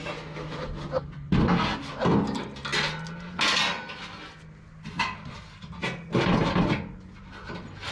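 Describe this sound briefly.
Knocks and metallic clanks from a sheet-metal furnace blower housing being handled and set down on a wooden deck. There are about half a dozen separate impacts.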